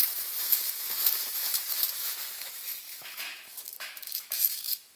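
Plastic bubble wrap crinkling and crackling as it is handled and pulled off jewelry, thinning out after about three seconds. A few light clicks and knocks follow as the pieces of metal jewelry are set down on the table.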